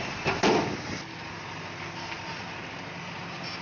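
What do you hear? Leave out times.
Heavy construction machinery running.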